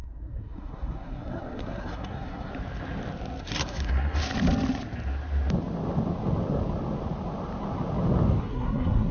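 Wind rushing over a moving camera's microphone as it follows a snowboarder through deep powder, a steady low rumble mixed with the hiss of the board and sprayed snow. It grows louder in the second half, with a couple of brief sharper hisses of snow spray around the middle.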